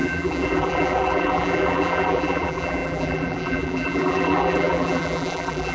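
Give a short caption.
Approaching CN GE ET44AC diesel freight locomotive.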